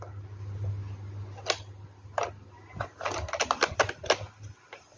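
Hard plastic clicking and knocking from a Mattel dinosaur toy track playset being handled: its red lever and hinged lid are moved by hand, with a few single clicks and then a quick run of clicks about three seconds in. A steady low hum underlies most of it and stops near the end.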